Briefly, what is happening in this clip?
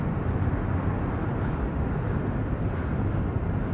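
Steady low rumble of outdoor city ambience.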